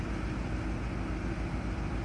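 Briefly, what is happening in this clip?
John Deere backhoe loader's diesel engine running steadily at a low, even speed.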